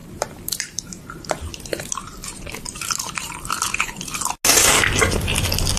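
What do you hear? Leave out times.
Close-miked mouth sounds of biting and chewing a hard, crunchy snack.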